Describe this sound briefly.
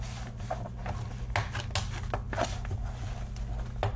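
Plastic snap clips of an HP 250 G5 laptop's bottom case clicking into place as the case is pressed shut around its edges: a series of sharp clicks and taps.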